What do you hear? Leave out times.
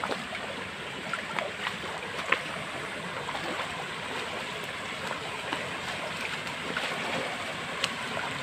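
Shallow stream running steadily over rocks and spilling over a small weir, a constant rush of water.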